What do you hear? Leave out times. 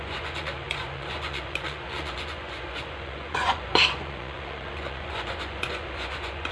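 Flour being rubbed by hand through a fine stainless-steel mesh sieve over a stainless-steel mixing bowl, giving a steady soft rasping.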